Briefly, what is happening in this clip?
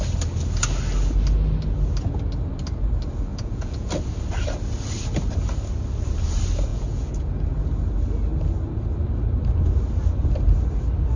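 Car driving on wet city streets, heard from inside the cabin: a steady low rumble of engine and road noise, with a few scattered faint ticks.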